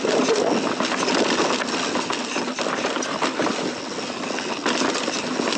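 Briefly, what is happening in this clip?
Mountain bike riding over rough, rocky singletrack: tyres crunching over rocks, dirt and dry leaves, with a constant rattle and many small knocks and clicks from the bike.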